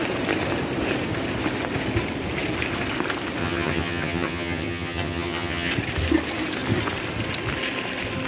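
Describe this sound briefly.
Steady rushing of river water pouring through the fully opened sluice gates of a barrage, with light scattered clicks and rattles throughout.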